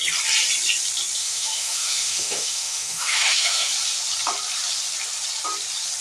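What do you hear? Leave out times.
Sliced vegetables deep-frying in hot oil in an aluminium kadai.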